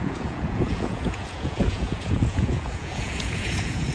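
Wind blowing on the microphone in uneven gusts, strongest in the middle, with a soft hiss near the end.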